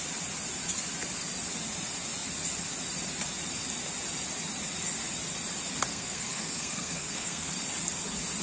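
Steady hiss of a portable butane camping stove burning under a pot of simmering stew, with a few light clinks of a metal ladle against the pot as it is stirred.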